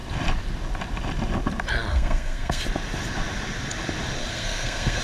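Steady wash of surf on the beach, with a sharp click about two and a half seconds in.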